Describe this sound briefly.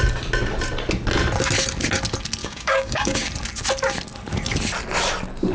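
Eating by hand from steel plates: fingers squishing and scooping curry and rice, small clicks and knocks on the metal, and chewing.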